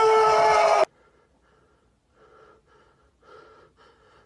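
A man's loud, high-pitched shriek holding one pitch for about a second, cut off abruptly, then only faint short breaths.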